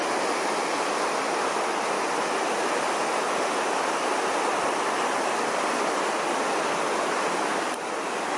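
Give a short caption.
Shallow, stony stream running over rocks and pebbles: a steady rush of water.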